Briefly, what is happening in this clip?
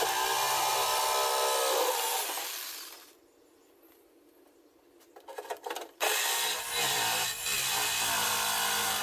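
Corded jigsaw cutting a round speaker hole through the steel wall of an ammo can, the blade chattering steadily.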